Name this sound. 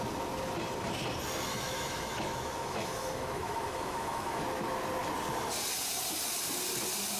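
train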